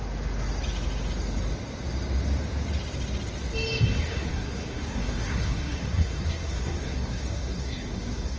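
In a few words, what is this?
bulbul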